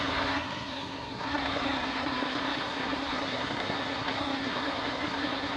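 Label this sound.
engine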